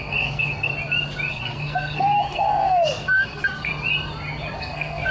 Morning Birds in Kailua-Kona, Hawaii - Cloud forest neighborhood morning birds
Morning birds and a little light traffic in a neighborhood in the cloud forest above the Kona coast.
Hawaii, United States, 7 June